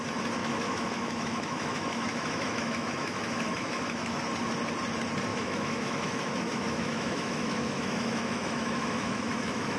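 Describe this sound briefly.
Snack extruder machinery running steadily, a loud, unchanging machine noise with a constant low hum.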